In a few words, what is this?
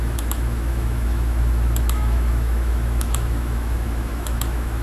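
computer mouse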